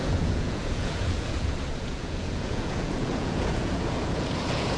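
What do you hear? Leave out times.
Sea surf washing and breaking against the rocks, with wind buffeting the microphone.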